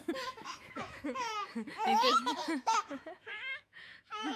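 Baby laughing in a string of short bursts, the pitch wavering and rising.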